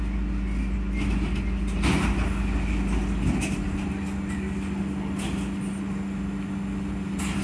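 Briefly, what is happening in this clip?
SEPTA Broad Street Line subway car heard from inside, running through the tunnel with a steady low rumble of wheels on rail.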